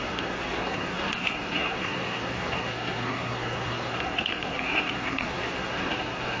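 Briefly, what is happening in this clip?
Irregular small clicks, taps and scrapes of a SureFire R1 Lawman flashlight being handled as its tail cap is fitted back onto the body.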